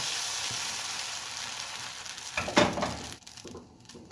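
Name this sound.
frying batter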